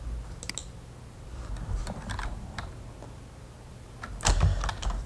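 Computer keyboard and mouse clicks: a few scattered keystrokes, with a short cluster of key presses near the end.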